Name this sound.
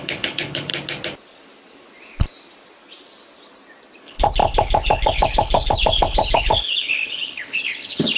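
birds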